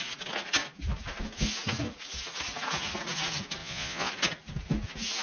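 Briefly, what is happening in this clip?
Sped-up handling of paper drywall tape: quick rustling and rubbing as the tape is pulled off the reel, creased and pressed by hand into mudded inside corners, with scattered clicks and soft thumps.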